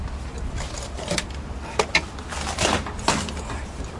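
Irregular knocks and clanks of hand tools and metal parts as the interior of a VAZ-2101 is taken apart, about six sharp hits over a low steady rumble.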